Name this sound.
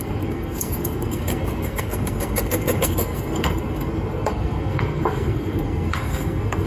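knife chopping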